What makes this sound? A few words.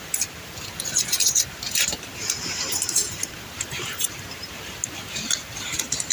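clicks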